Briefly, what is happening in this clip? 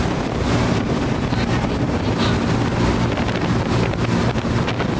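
Whale-watching boat's engines running steadily at cruising speed, a loud, even drone, with wind buffeting the microphone.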